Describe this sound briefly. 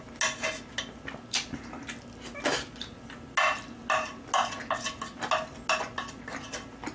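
Close-miked eating.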